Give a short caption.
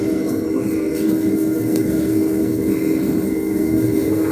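A steady low hum with a few held tones, unchanging throughout.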